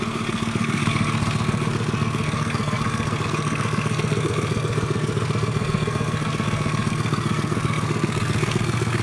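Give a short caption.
VW T4's 2.4-litre five-cylinder AAB diesel engine idling steadily.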